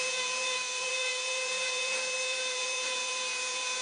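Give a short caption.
Handheld rotary carving tool with a ball-shaped burr grinding into wood, running with a steady high whine.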